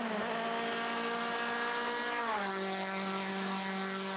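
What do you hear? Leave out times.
Renault Clio 2 RS competition car's four-cylinder engine as the car drives through a hairpin.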